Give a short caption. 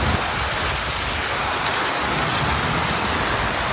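Fountain water jets spraying and splashing down into a basin: a steady, even rushing hiss of falling water.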